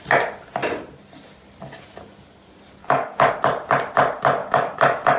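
Chef's knife chopping a carrot on a wooden cutting board: two single cuts, a short pause, then a quick even run of chops at about five a second from about three seconds in.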